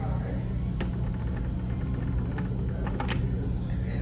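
A steady low hum, with a few faint sharp clicks, about one a second in and another near the end.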